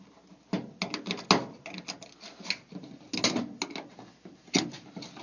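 Screwdriver scraping and clicking against the plastic agitator dog housing of a washer agitator as broken agitator dog pieces are dug out: irregular scratches and clicks with short pauses.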